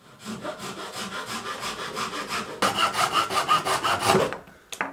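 Small hand saw cutting through a thin bark-covered green stick, in quick even strokes about five a second that get louder about three seconds in. Two brief knocks just before the end.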